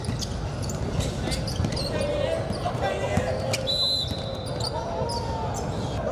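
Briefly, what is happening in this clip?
Basketball dribbled on a hardwood gym floor, repeated sharp bounces echoing in a large hall, over the talk and shouts of players and spectators, with a couple of brief high squeaks that sound like sneakers on the court.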